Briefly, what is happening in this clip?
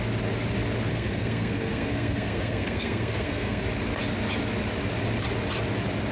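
Steady machine hum, like a fan or air-conditioner motor.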